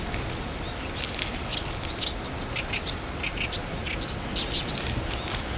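Small birds chirping in quiet outdoor ambience: many short, high, quick notes a few times a second over a faint steady hiss.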